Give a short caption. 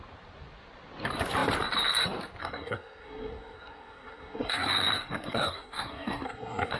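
Loaded two-wheeled hiking cart being hauled down over rocks.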